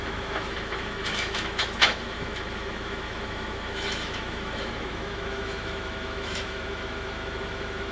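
An engine idling steadily. A few sharp metallic clicks and a clank come about one to two seconds in, and a faint steady whine joins a little past halfway.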